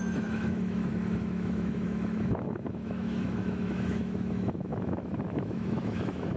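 Steady engine drone from the vehicle carrying the camera as it drives along a road, with wind noise on the microphone.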